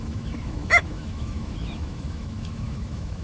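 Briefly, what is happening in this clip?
A bird giving short, harsh, yapping calls, about eleven in all.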